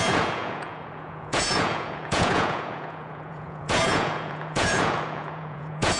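Six pistol shots from an FK BRNO PSD, unevenly spaced, each followed by a metallic clang and ring from steel targets being hit.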